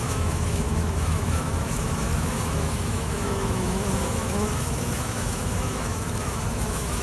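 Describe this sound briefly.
Honeybees buzzing at the entrance of their hive: a steady, dense hum of many wings, with single bees' buzzes wavering up and down in pitch as they fly close.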